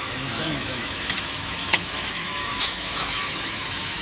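Handheld pneumatic rivet gun setting rivets in a metal ladder frame: a few sharp snaps, the loudest about two and a half seconds in, over a steady workshop hiss.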